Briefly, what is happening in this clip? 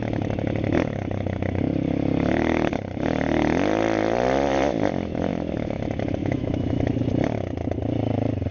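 Malcor XZF 140 pit bike's four-stroke single-cylinder engine running under way on a rough dirt trail, its revs rising and falling with the throttle.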